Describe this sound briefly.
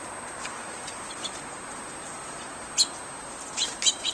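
Small songbirds giving short, high chirps, scattered in quick little clusters, with brief wing flutters.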